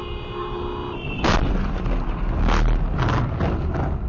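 Road vehicle collision: a steady tone held for about a second, then a loud crash about one and a half seconds in, followed by several more sharp impacts.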